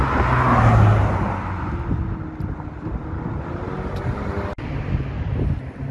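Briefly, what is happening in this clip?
Sports cars accelerating hard one after another in short clips, each engine revving up with its pitch climbing.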